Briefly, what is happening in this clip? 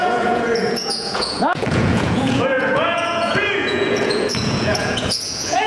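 Indoor basketball game: the ball bouncing on a hardwood gym floor among players' voices, in a large echoing hall.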